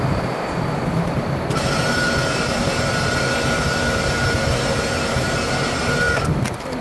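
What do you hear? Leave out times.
A power tool driving a bushing press on a truck's leaf-spring hanger, working a spring bushing: a steady mechanical whir.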